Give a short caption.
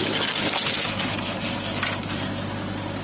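Diesel engines of a JCB 3DX backhoe loader and a Mahindra tractor running steadily.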